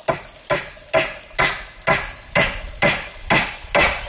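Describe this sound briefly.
Hand hammering on a wooden log frame.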